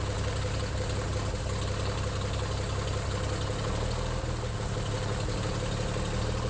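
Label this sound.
aircraft engine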